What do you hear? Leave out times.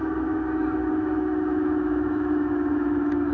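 Light turbine helicopter running on the ground after landing, a steady whine that slowly falls in pitch over the engine's low rumble.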